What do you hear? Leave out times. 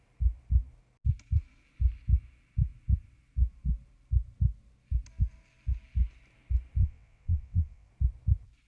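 Heartbeat: a steady, regular lub-dub of paired low thumps.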